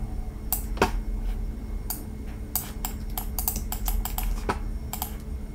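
Computer keyboard typing: irregular, light key clicks, coming in a quicker run around the middle.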